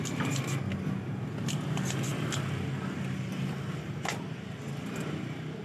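Motorcycle engines on the street running close by, a steady low hum that fades away over the last two seconds. Scattered sharp clicks and taps come through on top.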